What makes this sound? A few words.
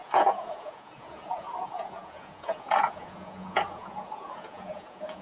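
computer mouse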